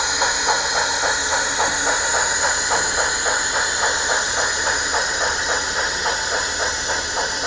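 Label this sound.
model train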